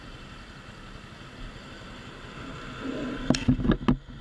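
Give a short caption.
Dafra Super 50cc moped engine running steadily while stopped at a light.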